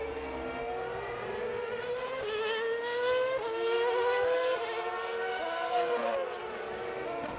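Formula One cars' V8 engines accelerating out of a slow hairpin, several overlapping. Each climbs in pitch and drops back in steps as it shifts up.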